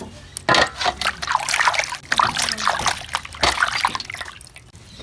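Water splashing and sloshing in a metal basin as a head of cabbage is washed by hand, starting with a sudden loud hit about a second in. The splashing dies away near the end.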